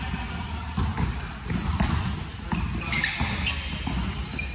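Basketball game play in a large gym: the ball bouncing on the court and sneakers squeaking on the floor, with sharp knocks echoing in the hall.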